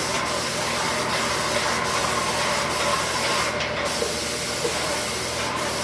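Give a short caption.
Airless paint sprayer spraying pre-catalyzed lacquer.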